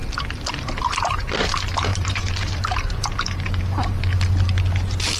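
Water poured and splashed out of a camping mug in two short bursts, about one and a half seconds in and near the end, with small clicks and knocks as the mug is handled.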